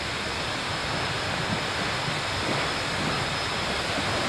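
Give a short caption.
Shay geared steam locomotive hissing steam in a steady rush, growing gradually louder as the engine draws nearer.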